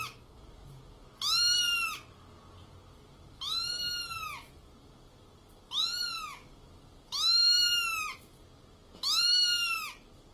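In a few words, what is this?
cat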